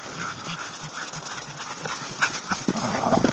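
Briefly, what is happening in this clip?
Two dogs chasing each other through snow, their paws crunching.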